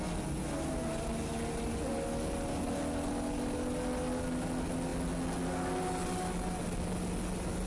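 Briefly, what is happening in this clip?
Porsche 924S's 2.5-litre four-cylinder engine under hard acceleration at racing speed.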